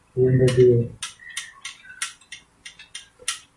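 Scattered sharp metallic clicks and taps of hand tools working on a motorcycle's front fork as it is reassembled. A short voiced sound comes about half a second in.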